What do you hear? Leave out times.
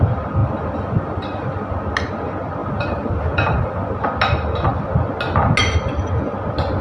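Metal spoon clinking and scraping against a white bowl while stuffing ground chicken filling into green chillies: irregular light taps and clinks.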